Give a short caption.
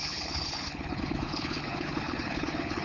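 Homemade engine-driven circular saw bench ripping mahogany boards: the engine runs steadily while the blade cuts through the wood.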